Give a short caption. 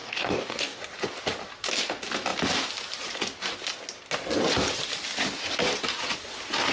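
Cardboard shipping box being opened by hand: plastic strapping bands cut, packing tape slit along the seam with a knife, and cardboard flaps pulled open. It comes as an irregular run of sharp snaps, scrapes and crinkles.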